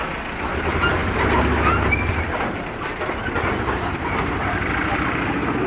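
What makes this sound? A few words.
traffic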